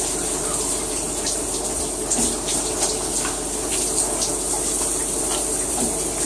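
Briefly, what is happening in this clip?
Shower running: a steady spray of water with irregular splashes and drips.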